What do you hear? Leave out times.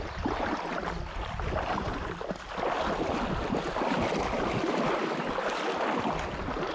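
Water splashing and sloshing around a canoe moving through a shallow, weedy creek, with dogs wading and swimming through the water alongside. The splashes come unevenly throughout.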